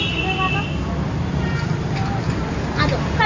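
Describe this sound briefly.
Road traffic with a horn.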